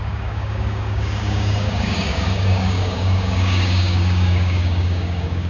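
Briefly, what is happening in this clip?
Spoons and bowls clinking a few times as food is served.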